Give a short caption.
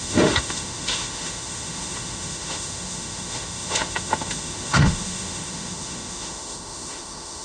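A car door opened and shut.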